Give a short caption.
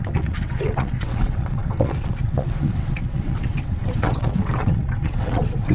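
Steady low rumble of wind buffeting the microphone, with many short scattered knocks and scrapes from the crab being grappled at close range.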